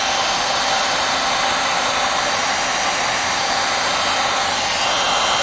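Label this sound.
heat gun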